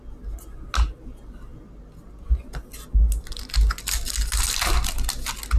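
Hockey trading cards handled by hand: a few separate card clicks and flicks, then about three seconds of quick, crisp rustling and clicking as cards and their packaging are shuffled and pulled apart.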